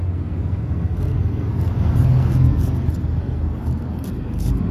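A steady low rumble, swelling slightly about two seconds in, with faint short scratching sounds at irregular intervals.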